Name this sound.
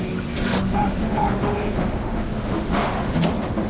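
engine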